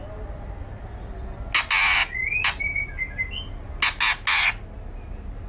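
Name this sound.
shama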